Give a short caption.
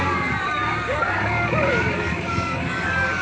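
Diesel engine of a JCB backhoe loader running steadily, with people's voices over it.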